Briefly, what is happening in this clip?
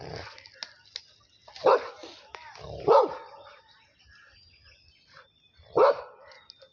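Labrador retriever barking.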